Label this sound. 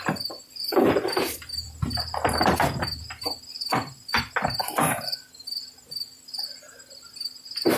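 wood stove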